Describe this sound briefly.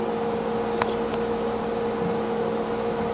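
A steady low electrical hum over a faint hiss, with a few faint clicks.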